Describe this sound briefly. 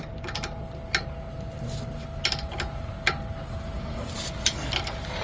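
Socket ratchet clicking in short irregular runs as a brass air fitting, wrapped in thread tape, is tightened into a trailer's air brake chamber.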